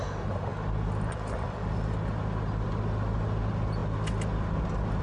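Steady engine and road noise heard inside a moving pickup truck's cab: a low, even hum.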